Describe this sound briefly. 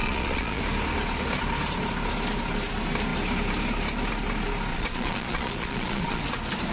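Tractor diesel engine running steadily.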